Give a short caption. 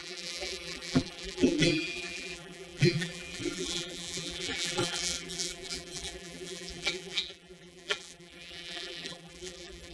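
Metal parts being handled and fitted by hand: a steel disc brake rotor, bolts and a hex key clinking and knocking against each other and against 3D-printed plastic hub parts, in irregular short clicks.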